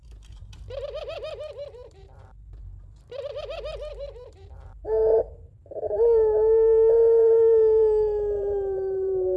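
Barbary dove (puter pelung) calling: two quavering, rolling trills, a short note, then one long drawn-out 'crying' coo of about four seconds that sinks slightly in pitch, with a short burst of sound near the end.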